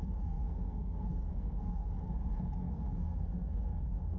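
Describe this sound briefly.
Steady wind rumble on the camera microphone of a moving bicycle, mixed with tyre noise on coarse asphalt.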